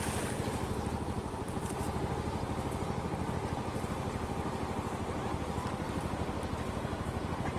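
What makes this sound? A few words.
duck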